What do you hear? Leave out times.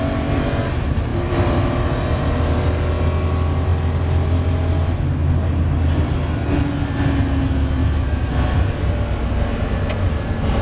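BMW M3 race car engine heard from inside the cockpit at speed, loud and rumbling. The revs climb and drop as it is driven through the gears.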